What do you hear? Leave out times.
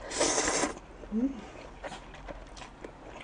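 A person slurping thick instant ramen noodles (Ottogi Odongtong-myeon) off chopsticks in four loud slurps.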